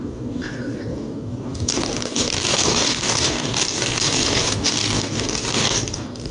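Clear plastic wrapping crinkling as a piece of cake is wrapped by hand, starting about one and a half seconds in.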